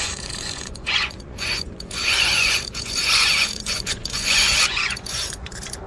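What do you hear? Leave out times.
Spinning reel under load from a hooked jack crevalle.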